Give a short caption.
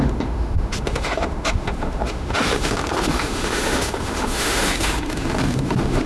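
Hands handling a plastic toy fire engine in its polystyrene packaging tray.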